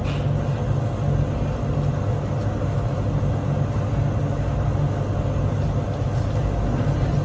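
Steady low mechanical hum that does not change, with a faint higher tone above it.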